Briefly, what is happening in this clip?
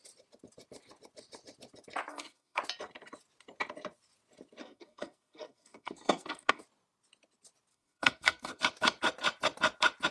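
Metal parts of a Foley saw filer being put together by hand: a threaded steel rod is screwed through a knurled adjusting wheel, and parts are fitted onto the cast-iron frame. Threads and metal surfaces rub with rapid ticking and rasping. The sound comes in spells separated by short pauses.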